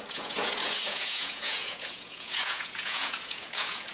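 Aluminium foil crinkling and crunching as a foil-wrapped rolling pin is rolled back and forth over more foil, in repeated strokes.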